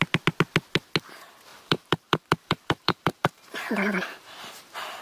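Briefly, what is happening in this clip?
Sharp wooden knocks in rapid runs as a wooden peg is hammered into a log of a bushcraft bench frame.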